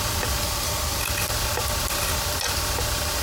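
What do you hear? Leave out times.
Knife blade shaving a wooden axe handle: faint, irregular short clicks and scrapes as thin cuts are taken off the high spots where the axe head sticks, so it will seat further down.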